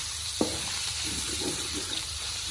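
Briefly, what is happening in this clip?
Minced pork and garlic sizzling in hot oil in a steel wok.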